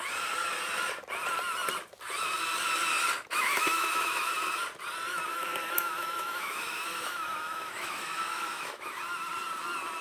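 Toy radio-controlled army tank's small electric drive motors and gearboxes whining as it drives and turns. The whine stops and restarts for a moment about seven times.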